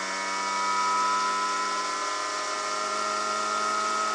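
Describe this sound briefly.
Johnson 15 hp outboard motor accelerating from idle.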